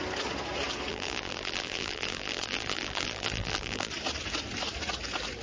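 Football stadium crowd noise with many hands clapping and a steady low rumble.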